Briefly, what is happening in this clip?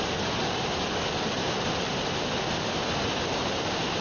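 Fast, shallow river rushing steadily over rocky rapids, an even, unbroken water noise.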